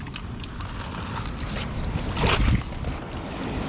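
Wind buffeting the microphone over the wash of the sea, with a louder burst of noise lasting about half a second, about two and a half seconds in.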